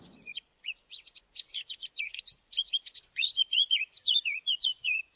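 Eurasian blackcap singing: a quick, varied warble that builds into louder, clear fluty whistled notes in the second half.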